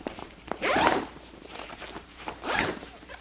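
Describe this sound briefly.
JanSport backpack zipper pulled in several short, rasping runs.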